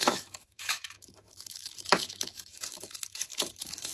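Foil wrapper crinkling and crackling as it is unwrapped by hand from a bath bomb, in irregular crackles with a few louder ones.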